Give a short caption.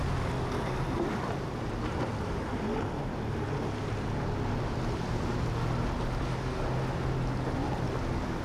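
Motor yacht's engines running steadily at speed, a low hum under the rush of water from its bow wave and wake.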